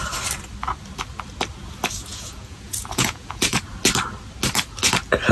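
Small pump spritzer of alcohol being pressed repeatedly: a run of short, sharp spritzes, about three a second, starting about two and a half seconds in after a few faint ticks.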